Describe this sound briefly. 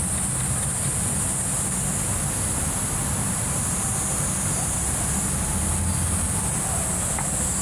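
Steady high-pitched chorus of insects calling without pause, with a low steady rumble underneath.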